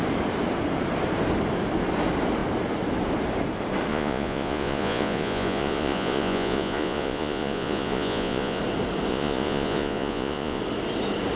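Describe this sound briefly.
R160 subway train pulling into the station: a steady heavy rumble of wheels and motors on the rails.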